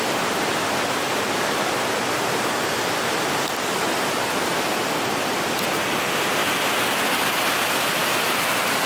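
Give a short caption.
Steady rush of river water running over rocks, a full even noise that shifts slightly in tone and level a few times.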